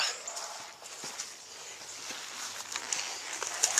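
Footsteps walking, with irregular light knocks and rustling from a handheld camera brushing against a jacket.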